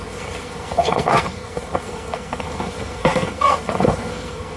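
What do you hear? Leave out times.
Cardboard and plastic packaging being handled: scattered rustles, scrapes and light knocks.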